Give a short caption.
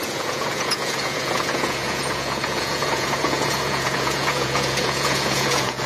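Small Komatsu crawler bulldozer's diesel engine running steadily under work.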